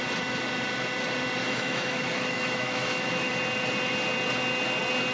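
Frac truck's engine and circulation pump running steadily, with a constant whine, while pumping descaling solution through the hose and sight tube of the closed circulation system.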